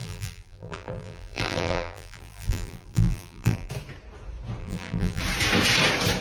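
A door banging once about a second in, followed by a couple of lighter knocks, then a rushing noise that swells and fades near the end.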